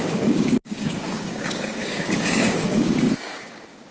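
Wind rushing over the microphone out on open water, with a brief dropout about a second in. About three seconds in it cuts off sharply to a much quieter wash of water.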